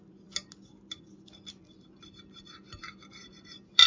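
Serrated bread knife sawing through a sandwich in quick, short scraping strokes, with a few light clicks. Near the end comes a sharp clack, the loudest sound, as the blade knocks against the ceramic plate.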